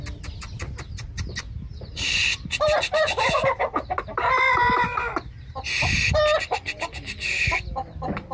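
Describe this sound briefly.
Aseel chickens clucking: quick runs of short clucks, broken by several longer, drawn-out calls.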